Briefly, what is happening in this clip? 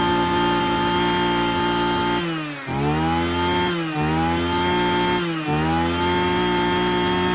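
Mitsubishi TL33 33cc two-stroke brush cutter engine idling steadily.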